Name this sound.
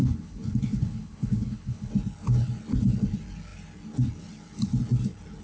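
keyboard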